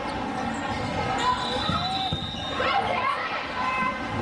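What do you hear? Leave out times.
Indoor volleyball being played: the ball being hit and striking the floor. Behind it runs a continuous hubbub of players' and spectators' voices, echoing in a large hall.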